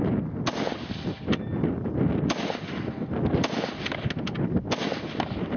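Slow, deliberate single shots from a 5.56 mm AR-15 rifle, about one every second or so, five or six in all, each a sharp crack with a short ringing tail.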